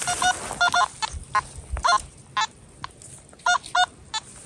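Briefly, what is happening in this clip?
Geese honking.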